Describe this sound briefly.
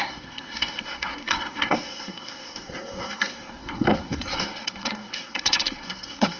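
Ratchet wrench clicking in short runs, with metallic clinks of tools on steel, as the four mounting bolts of a new rear wheel hub bearing are tightened.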